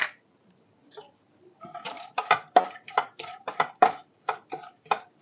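Wooden spatula stirring dry fruits in a nonstick wok, making a quick, irregular run of knocks and scrapes against the pan that starts about one and a half seconds in. Two short clicks at the very start.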